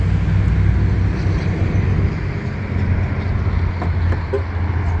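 A vehicle engine running steadily with a low, even hum, and a few faint clicks about four seconds in.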